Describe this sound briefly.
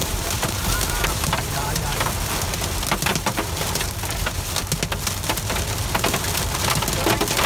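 Hail and heavy rain pelting the car's roof and windshield, heard from inside the cabin: a dense rattle of hard impacts over a low rumble.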